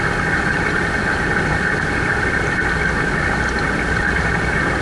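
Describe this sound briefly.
Pond waterfall pouring steadily into a koi pond: a faint, even rush of water, with a steady low hum beneath it.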